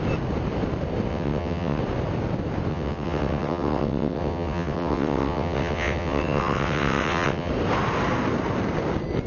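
Loud, steady wind rushing over the microphone of a paraglider-mounted camera in flight.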